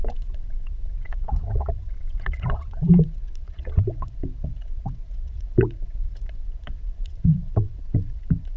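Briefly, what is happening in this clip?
Underwater sound picked up by an action camera held below the surface on a pole: a steady, muffled low rumble of moving water with scattered sharp clicks and crackles throughout.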